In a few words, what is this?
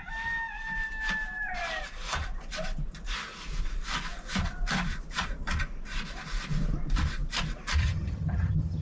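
rooster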